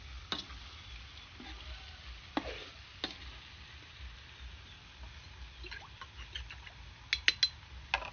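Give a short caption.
Metal spatula scraping and knocking against a wok as chunks of chicken are stir-fried, in short separate strokes.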